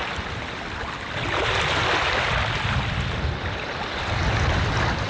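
Ocean surf washing onto a shore, a soft rush that swells about two seconds in and again near five seconds.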